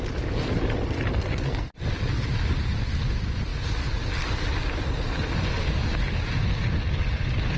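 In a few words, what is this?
wind noise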